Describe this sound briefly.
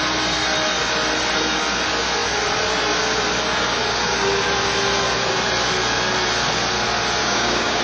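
Steady electrical hum over an even hiss, unchanging throughout.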